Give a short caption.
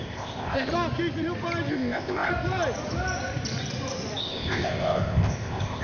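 Basketball game in a large gym: a ball dribbling on the hardwood court over the steady chatter of players and spectators.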